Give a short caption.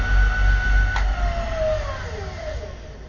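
Wood lathe with a turning gouge cutting across the face of a spinning wooden disc.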